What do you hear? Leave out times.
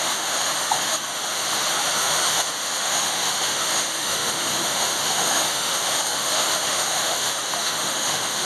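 Hail and rain pelting down on a lawn and paved road: a steady, dense patter of many small impacts.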